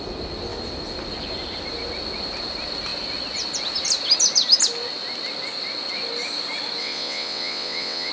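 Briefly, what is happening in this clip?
Tropical forest ambience: a steady high-pitched insect trill throughout.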